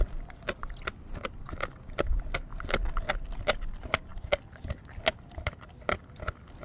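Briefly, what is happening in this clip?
Doberman chewing a raw frozen pig's foot.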